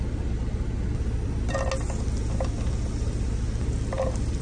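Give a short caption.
Hot oil sizzling as chicken feet deep-fry, over a steady low rumble.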